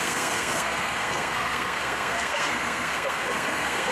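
Steady hissing from the standing C57 1 steam locomotive, with voices faintly in the background and a few light clicks.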